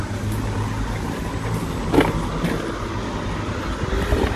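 Electric scooter riding over brick paving: a steady low rumble from the tyres and the ride, with a single knock about halfway through.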